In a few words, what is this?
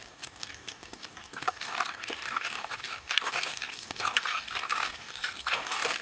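water splashing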